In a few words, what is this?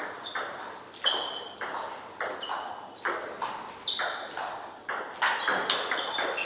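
table tennis ball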